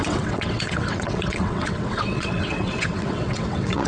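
Close crunching and crackling of roasted tarantulas being bitten, chewed and pulled apart by hand: a dozen or so sharp, irregular crackles.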